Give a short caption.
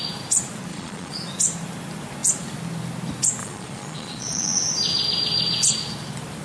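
Birds chirping.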